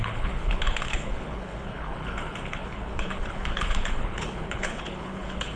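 Typing on a computer keyboard: irregular runs of keystroke clicks, over a low steady hum.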